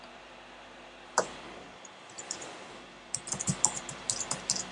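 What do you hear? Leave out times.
Computer keyboard keys typing a password.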